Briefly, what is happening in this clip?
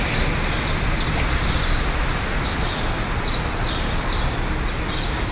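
City street ambience: a steady low rumble of traffic.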